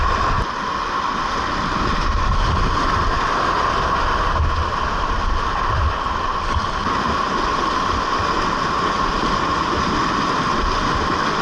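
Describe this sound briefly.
Whitewater rapids rushing and splashing around a kayak, recorded close to the water, with wind and water buffeting the microphone in low thumps.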